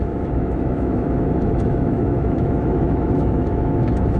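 Car driving, heard from inside the cabin: a steady rumble of engine and tyres on the road with a faint, constant whine, getting slightly louder about a second in.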